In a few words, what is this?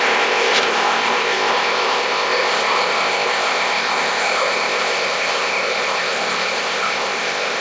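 electric fan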